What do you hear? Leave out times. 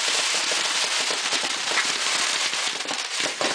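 Fireworks display.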